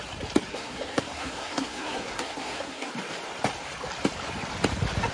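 Tennessee Walking Horse wading through a shallow creek at a walk, its hooves splashing through the water about every half second over the steady rush of the stream.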